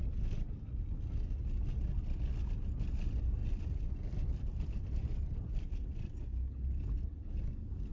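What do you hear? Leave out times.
Road and engine rumble inside the cabin of a moving car, a deep drone that swells and eases with the driving.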